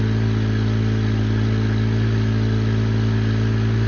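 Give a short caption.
Ventrac 4500Z compact tractor's engine running at a steady speed, with an even, unchanging hum and a couple of faint clicks.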